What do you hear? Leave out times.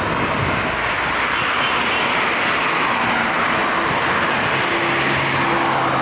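Cars driving past one after another, their tyre and engine noise swelling and fading as each goes by.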